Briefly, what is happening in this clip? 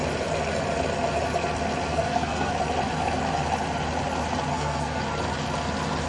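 Tap water pouring steadily into a metal gooseneck kettle as it fills.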